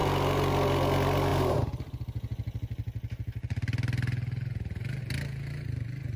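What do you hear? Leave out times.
Honda Rancher TRX420 ATV's single-cylinder engine revving up and held at high revs in a burnout, rear tyres spinning on pavement with a loud hiss.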